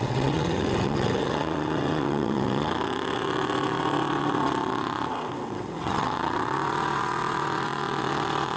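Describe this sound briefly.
Lifted 4x4 truck's engine revving hard in a mud hole.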